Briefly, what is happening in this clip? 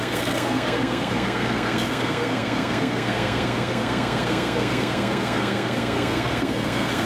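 A steady low mechanical hum and rumble under a constant noisy background, unchanging throughout.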